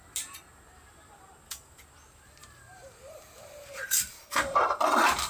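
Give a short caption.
Pruning shears snipping off the small roots of a bare-rooted bougainvillea.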